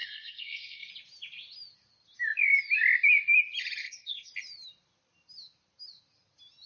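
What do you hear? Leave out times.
A songbird singing.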